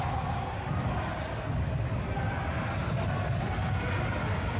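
Basketball bouncing on a gym floor, with indistinct voices in the background.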